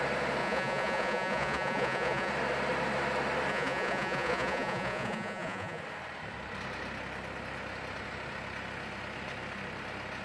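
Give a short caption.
A boatyard travel lift's engine runs at raised revs.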